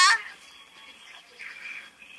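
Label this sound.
voice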